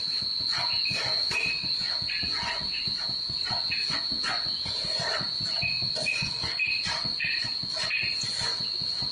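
A wooden spatula stirs a dry, powdery roasted-gram ladoo mixture around a non-stick pan, with soft scraping and tapping. A faint, steady high whine runs underneath, and short high chirps come several times in the second half.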